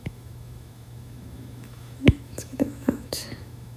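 A few soft clicks, the sharpest about two seconds in, followed by several short, soft breathy sounds like faint whispering, over a low steady room hum.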